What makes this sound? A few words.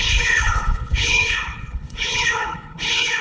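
cat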